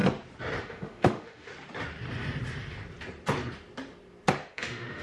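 A large cardboard box being handled and opened: several sharp knocks on the cardboard, with rustling and scraping between them.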